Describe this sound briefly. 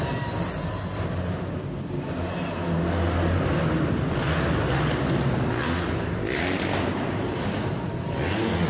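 Several sport quad bikes' engines revving up and falling back over and over as the quads ride the dirt track's jumps, with no break in the engine noise.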